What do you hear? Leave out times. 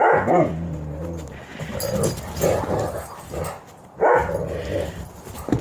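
Wolf dogs play-fighting, with about four short, sharp barks and quieter vocal noise between them.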